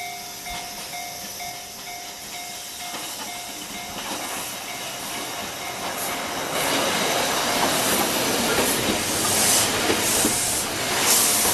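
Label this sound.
level crossing, tram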